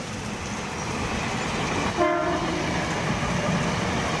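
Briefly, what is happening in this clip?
KRL Commuter Line electric multiple-unit trains passing at speed: a steady loud rush of wheels on rail with clickety-clack, in heavy rain.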